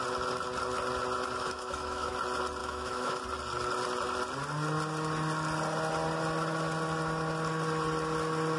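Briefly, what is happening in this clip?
Oster countertop blender running, grinding cinnamon in liquid, with a steady motor hum.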